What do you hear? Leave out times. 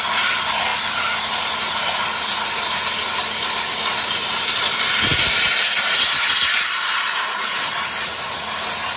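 Aquablaster wet abrasive blaster jet, sand and water, spraying against a steel truck wheel to strip the rust: a steady loud hiss, a little noisy and splashy.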